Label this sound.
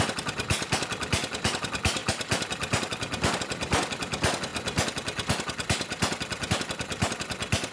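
engine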